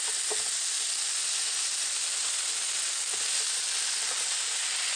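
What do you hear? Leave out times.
Swordfish steaks sizzling steadily on a hot non-stick plancha grill plate, a fine even hiss of frying as the already-cooked fish browns.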